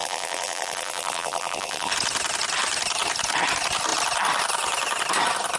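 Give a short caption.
Splatrball electric gel blaster firing on full auto.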